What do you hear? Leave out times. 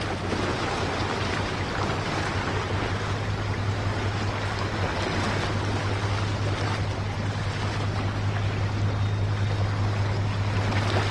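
Steady rush of water from a passing ship's wash, with a low, steady engine hum underneath.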